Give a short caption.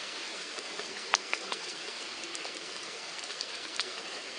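Steady rain falling on forest foliage: a constant hiss with scattered sharp drop ticks.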